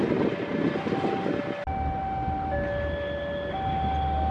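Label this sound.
train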